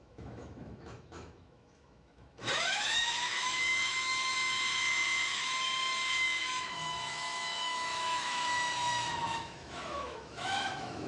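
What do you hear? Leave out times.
Corded electric power drill drilling up into a hard steel C-purlin, the kind that tek screws fail to bite into.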